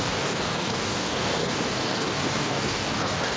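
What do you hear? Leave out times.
Steady rushing of a small waterfall and mountain stream, an even hiss with a few faint clicks, starting abruptly.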